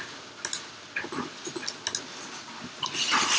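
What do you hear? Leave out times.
Computer mouse clicking a few times, with short soft hissy rustles in between.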